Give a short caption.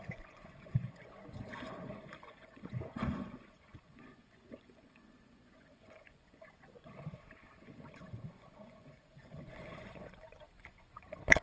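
Muffled, irregular sloshing of water with low knocks and bumps, heard through an underwater camera housing as it is moved about.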